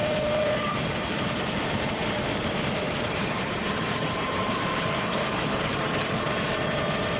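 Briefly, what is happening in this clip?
Automatic wood lathe running, its tool carriage cutting a spinning wooden rolling-pin or pestle blank: a steady, dense machine noise with faint steady whines over it.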